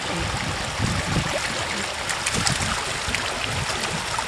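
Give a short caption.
Water running steadily in a low hiss, with a few faint clicks.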